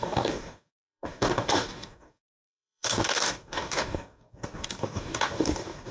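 Plastic building bricks clicking and rattling as they are handled and pressed onto a small brick-built boat, in several short bursts with brief pauses between them.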